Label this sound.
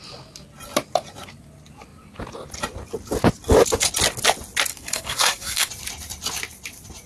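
hand tools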